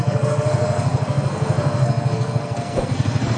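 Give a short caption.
A small motorcycle engine idling steadily with a rapid, even putter.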